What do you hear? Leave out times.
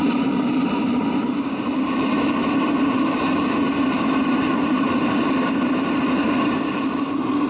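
Diesel-fired foundry furnace burner running, a steady roar of flame driven by its combustion-air blower.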